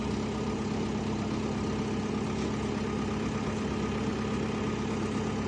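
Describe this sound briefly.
JCB 505-20 telehandler's diesel engine idling steadily, with a few faint clicks over the hum.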